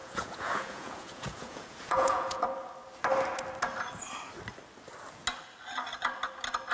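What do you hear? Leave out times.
Metal clinks, clanks and knocks from hand tools and steel parts as the crankshaft timing sprocket is fitted onto a car engine on a stand.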